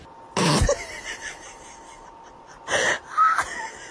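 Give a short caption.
A dog sneezing.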